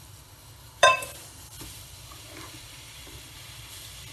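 Water pouring into an aluminium pressure cooker full of sambar broth and vegetables, then the thick liquid stirred with a wooden spoon. A single sharp metallic clink rings briefly about a second in, the loudest sound.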